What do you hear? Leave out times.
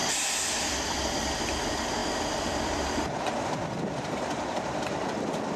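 Two English Electric Class 37 diesel locomotives with their 12-cylinder engines running at idle: a steady, dense engine drone.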